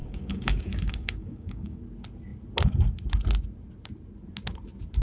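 Low rumble of a car driving slowly, heard from inside the cabin, with irregular sharp clicks and crackles throughout.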